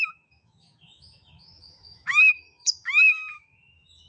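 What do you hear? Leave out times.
Oriental magpie-robin singing: varied phrases of clear whistled notes, many sliding downward, with quick repeated runs, broken by short pauses.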